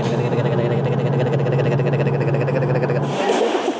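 Car engine and road noise heard inside a moving car's cabin, a steady low hum that cuts off suddenly about three seconds in.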